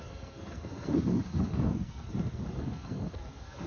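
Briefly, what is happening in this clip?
Wind gusting across the microphone on a small open boat at sea, in irregular low surges.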